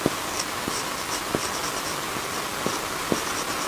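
Marker pen squeaking faintly across a whiteboard in short quick strokes as words are written, with a few light taps of the tip.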